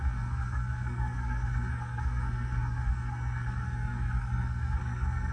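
Hunter low-profile ceiling fan running: a steady motor hum with a low, uneven rumble and a constant hiss, unchanging throughout.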